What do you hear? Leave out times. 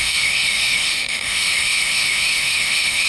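Click-and-pawl fly reel (a Speyco) buzzing as the spool turns fast while an American shad is played on the line.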